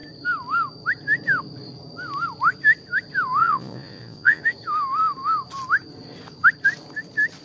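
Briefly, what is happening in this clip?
Loud whistled calls: short notes sweeping up and down, given in quick groups of two to four and repeated over and over. A steady thin high tone of insects runs underneath.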